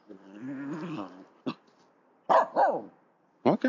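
Finnish Spitz barking: a few sharp, high barks that fall in pitch, in the second half, the last one short, near the end.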